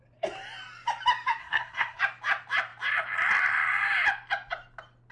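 A man laughing hard: a quick run of 'ha-ha' pulses, a long high-pitched held laugh between about three and four seconds in, then the laughter tapering off in a few short gasps.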